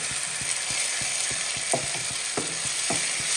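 Tomato paste, onions and green chilli sizzling in oil in a nonstick frying pan while a wooden spatula stirs them, with a steady sizzle and about five short scrapes and knocks of the spatula against the pan.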